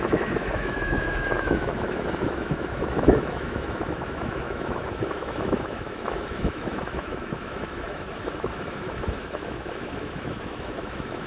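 Boat motor running under way, its high whine dropping in pitch about a second in, with water and wind noise around it. A single sharp knock comes about three seconds in.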